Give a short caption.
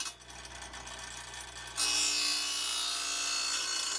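Belsaw 10452 sharpener's gumming wheel grinding the gullets of a large circular saw blade.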